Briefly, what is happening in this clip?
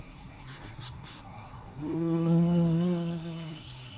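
Insect wings buzzing: a steady low hum.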